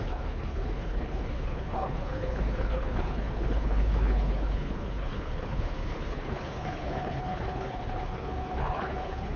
Rue LIB, Dakar, Senegal - distant chanting